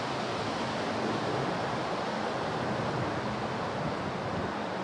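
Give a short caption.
Steady, even hiss of wind outdoors.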